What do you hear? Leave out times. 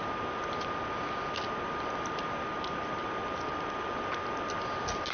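Scattered sharp clicks and crunches of chewing, about a dozen spread unevenly, over a steady faint high whine.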